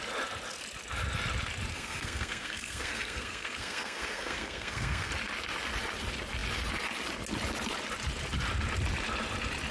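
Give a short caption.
Wind buffeting the microphone outdoors, a low rumble that rises and falls in gusts.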